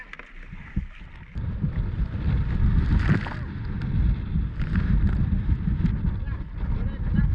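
Strong wind buffeting the microphone on a paddled kayak in rough, choppy sea, with water slapping and splashing at the hull and paddle blades. The wind rumble grows much heavier about a second in, and a loud splash comes near the middle.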